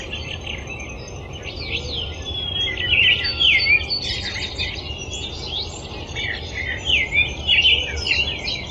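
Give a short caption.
Early-morning dawn chorus: many songbirds singing at once, a dense, continuous mix of overlapping chirps and trills, over a steady low background rumble.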